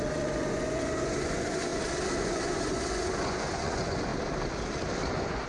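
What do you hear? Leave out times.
Kart engine running flat out on track. Its pitch climbs along the straights and drops back into the corners, over steady noise.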